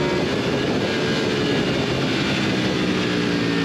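BMW F 900 R race bike's parallel-twin engine running hard at high revs, with wind rushing over an onboard camera; the engine pitch holds fairly steady.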